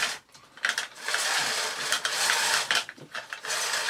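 Miele S2111 vacuum cleaner's cord rewind reel winding the mains cable back in, its mechanism ratcheting and clattering in spells that stop and start.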